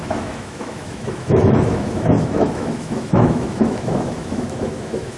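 Thunder rolling over a steady hiss of rain, with two loud rumbles about one and a half seconds and three and a half seconds in, each dying away.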